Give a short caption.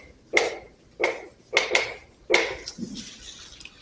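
Chalk knocking and scraping on a blackboard while a number is written.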